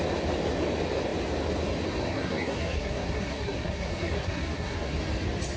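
Freight cars of a Canadian National mixed freight train rolling past close by: a steady rumble and clatter of steel wheels on the rails.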